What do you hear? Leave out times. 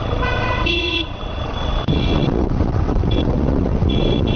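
Steady road and wind rumble from a motorcycle ride.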